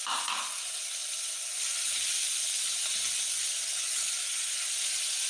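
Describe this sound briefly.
Chopped tomatoes frying with onions in hot oil in a stainless steel pot, sizzling steadily as a wooden spoon stirs them.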